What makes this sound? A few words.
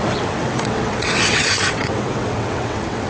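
roof rack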